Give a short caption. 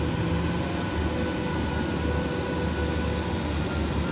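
Farm tractor's diesel engine running steadily under load while its rear rotary tiller churns wet paddy mud, with a steady high whine over the engine. The sound slowly fades as the tractor pulls away.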